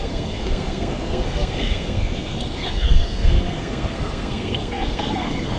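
Small birds chirping and twittering over a low, uneven rumble that swells briefly about two and a half seconds in.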